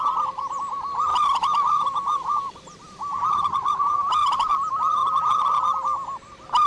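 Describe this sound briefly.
Zebra dove (perkutut) singing.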